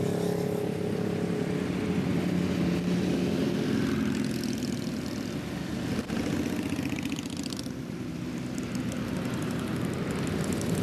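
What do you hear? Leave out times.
Many motorcycle engines running as a long column of motorcycles passes in a steady stream, individual bikes rising and falling in pitch as they go by.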